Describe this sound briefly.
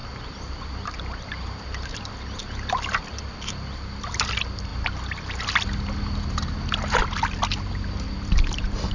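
Running river water, with a thin steady high tone throughout and scattered sharp clicks and taps.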